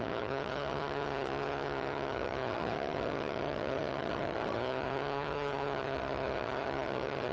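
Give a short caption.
Engine of a small off-road dune buggy heard from the driver's seat, running hard with slow swells in pitch.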